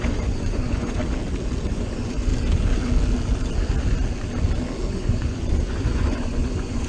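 Mountain bike rolling fast down a dirt singletrack: steady tyre rumble on packed dirt and wind buffeting the camera's microphone, with small clicks and rattles from the bike over bumps.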